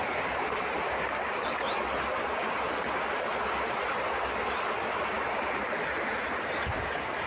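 Steady rushing of water from the Sirki waterfall and its rocky stream, with a few short, faint bird chirps above it.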